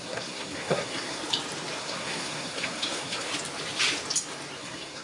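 Crumbed barramundi pieces sizzling and crackling in hot oil in a wok, with a couple of sharp knocks near the start.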